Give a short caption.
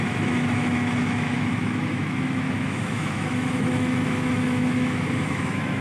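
Caterpillar 313D2 GC excavator's diesel engine running steadily as it digs and loads earth into a dump truck.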